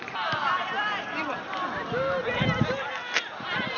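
Distant shouts and calls from football players and onlookers across an open pitch, several voices overlapping, with one sharp knock about three and a half seconds in.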